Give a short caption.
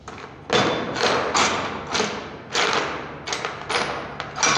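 Metal tools knocking on a motorcycle engine during assembly: a few light clicks.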